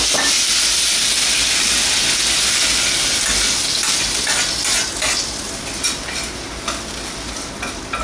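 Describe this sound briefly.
Sliced pork sizzling in a hot carbon-steel wok.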